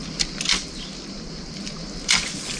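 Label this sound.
fishing tackle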